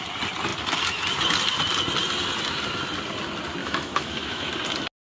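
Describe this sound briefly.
Small red ride-on toy car running along the road, with clattering plastic wheels.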